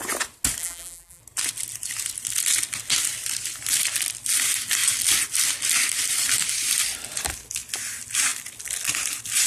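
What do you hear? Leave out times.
Black plastic packaging wrap crinkling and tearing as it is cut open with a knife and pulled apart by hand.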